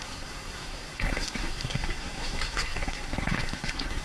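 Irregular clicks, knocks and rustling close to the microphone as a small trout is played in on a light spinning rod and reached for by hand, the loudest a sharp click about a second in, over the low rush of a creek.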